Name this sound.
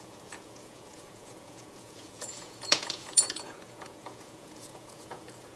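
screwdriver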